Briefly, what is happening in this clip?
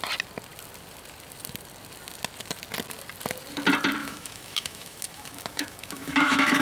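Dolly Varden sizzling on a wire grill rack over a wood campfire, with the fire crackling and popping sharply throughout.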